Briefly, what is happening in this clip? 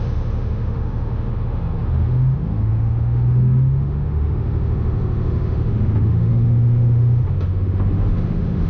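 City bus engine and drivetrain running, heard from inside the passenger cabin as the bus moves: a low drone that steps up and down in pitch several times.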